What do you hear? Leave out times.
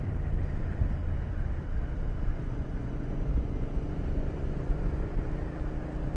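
Royal Enfield Interceptor 650 parallel-twin engine running under way, with steady wind rush on the microphone. The engine note drifts up and down a few times with the throttle.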